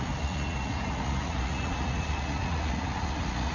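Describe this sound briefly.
English Electric Lightning's twin Rolls-Royce Avon turbojets running down, a whine falling slowly in pitch over a steady rumble, typical of the engines spooling down after shutdown.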